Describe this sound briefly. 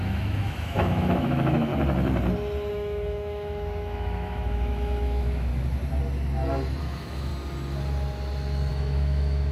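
Diesel semi trucks rumbling past with air horns sounding in several held blasts.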